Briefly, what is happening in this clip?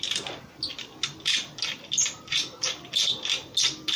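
Repeated sharp clicks and rattles of plastic parts as an LED ring light is worked onto its stand mount.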